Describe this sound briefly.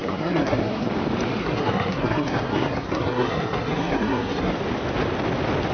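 Steady, loud rush of wind buffeting the microphone of a camera mounted on a road bike riding at speed.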